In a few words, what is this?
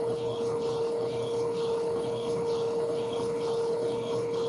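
gate opener motor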